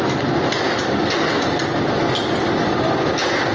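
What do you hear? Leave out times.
A metal lathe and workshop machinery running with a steady din, with a hand file scraping on steel sprocket blanks turning in the lathe chuck, and scattered sharp metal clinks and knocks as the steel work is handled.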